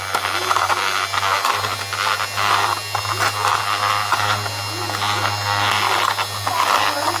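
Small electric motor of a 9-volt battery-powered, 3D-printed mini vacuum running with a steady hum while its nozzle sucks up fine grains from a plastic lid, with scattered faint clicks.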